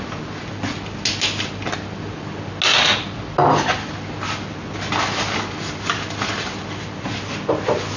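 Small kitchen items being handled off camera: a few light clicks, then a sharp clink and a knock about two and a half and three and a half seconds in, followed by softer clattering.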